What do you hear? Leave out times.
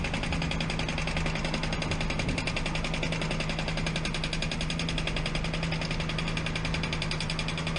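Inside a car held in slow traffic: a fast, even rattle over a steady low hum.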